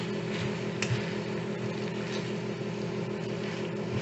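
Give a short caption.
Ground beef and taco sauce simmering in a nonstick frying pan, a soft steady sizzle under a steady low hum, with a few faint clicks.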